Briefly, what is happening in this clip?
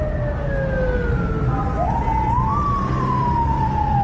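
A siren wailing: its tone climbs quickly.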